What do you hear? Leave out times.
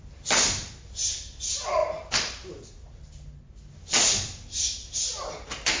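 Sharp slaps and snaps of blocks and punches in a Kenpo karate partner drill, uniforms and forearms snapping. Two quick series of four or five.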